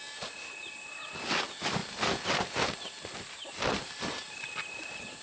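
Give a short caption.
A woven plastic sack being shaken out: a few quick rustling swishes.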